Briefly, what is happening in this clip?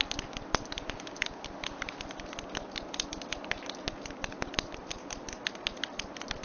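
Sleet (ice pellets) falling on icy ground and the camera, a dense, irregular patter of tiny clicks.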